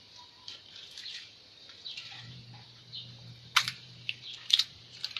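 Small birds chirping, with crisp clicks and rustling of hands working tamarind pods and leaves; two sharp clicks a little over three and four seconds in are the loudest sounds.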